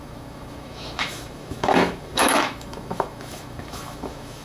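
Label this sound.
hand tools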